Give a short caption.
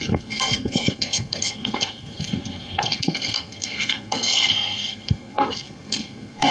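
Steel spoon scraping and clinking against the inside of a stainless steel mixer-grinder jar, scooping out a coarse paste ground without water.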